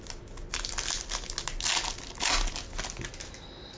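Foil wrapper of a trading card pack crinkling as it is opened and the cards slid out: a run of short rustles, the loudest about two and a half seconds in.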